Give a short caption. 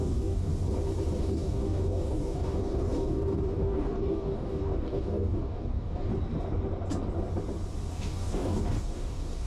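Lint diesel railcar running with a steady low rumble, heard from the driver's cab.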